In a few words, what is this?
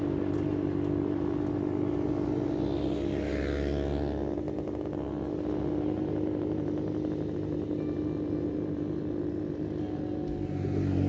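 small engines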